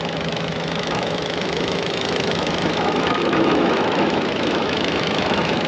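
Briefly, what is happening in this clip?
ASV compact track loader's diesel engine running under load as it pushes a pile of hard-packed snow with a snow pusher plow, along with the scrape and hiss of the moving snow.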